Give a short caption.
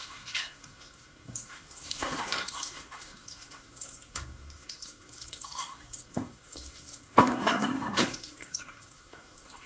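Pastry turnovers frying in hot oil in a pan, a steady sizzle with many small crackling pops. A slotted spoon turns them in the pan.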